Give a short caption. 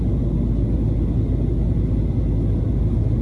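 Steady low rumble of cabin noise inside a Boeing 737-900ER in flight, from its CFM56-7B engines and the air rushing past the fuselage.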